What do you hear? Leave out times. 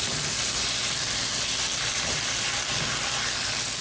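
Diced raw chicken and half-cooked onions sizzling in sesame oil in a nonstick pan, stirred with a silicone spatula.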